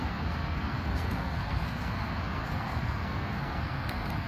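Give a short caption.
Steady outdoor background rumble.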